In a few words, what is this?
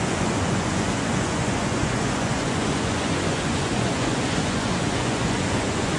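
rapids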